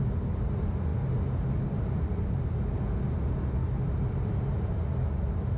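ATR 72's turboprop engine and propeller running, heard from inside the passenger cabin as the plane rolls along the runway after landing. A steady, loud noise with a low, even hum underneath.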